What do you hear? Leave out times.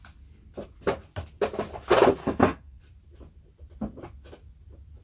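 Plastic CD jewel cases clacking and rustling as they are handled.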